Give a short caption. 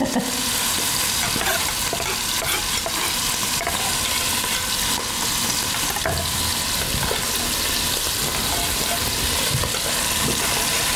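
Cubes of paneer cheese sizzling steadily as they fry in a pot, being turned. Scattered light clicks come from metal tongs against the pot and a knife mincing garlic on a wooden cutting board.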